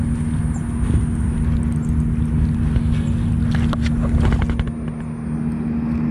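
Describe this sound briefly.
Steady low rumble with a constant low hum underneath.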